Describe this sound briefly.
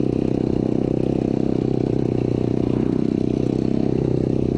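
Off-road vehicle engine running steadily under way, heard from on board.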